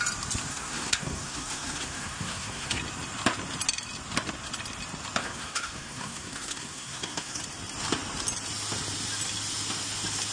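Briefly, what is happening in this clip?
Automatic aluminum electrolytic capacitor assembly machine running: a dense, irregular clatter of small clicks and taps over a steady mechanical hiss.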